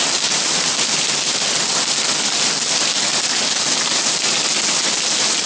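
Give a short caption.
Heavy rain pouring down steadily on a lawn and concrete path: a dense, even hiss with a fine patter of drops.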